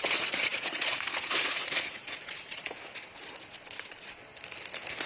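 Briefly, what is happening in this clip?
Pink plastic wrapper of a Barbie Color Reveal doll crinkling as it is handled and pulled at by hand.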